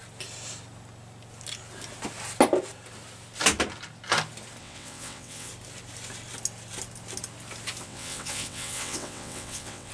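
Hand tools and metal engine parts clinking and knocking on an open engine crankcase during assembly, with a few sharper knocks between about two and a half and four and a half seconds in.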